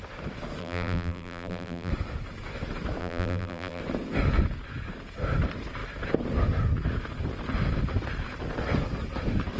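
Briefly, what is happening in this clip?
2019 YT Jeffsy mountain bike riding fast down a wet, rocky dirt singletrack: tyres rolling over dirt and loose stones, with the chain and frame rattling and wind on the microphone.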